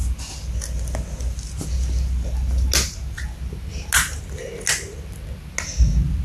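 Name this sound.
candy wrapper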